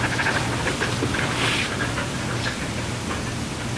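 Dog panting faintly and quickly, over a low steady hum.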